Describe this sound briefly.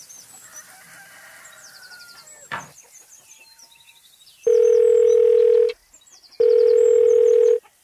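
Ringback tone of an outgoing mobile phone call.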